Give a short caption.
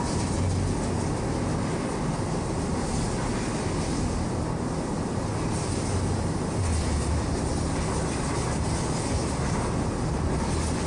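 Large drum fan running, a steady loud rushing with a low hum that rises and falls slightly.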